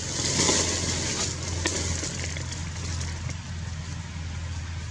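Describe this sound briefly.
Steady outdoor background noise.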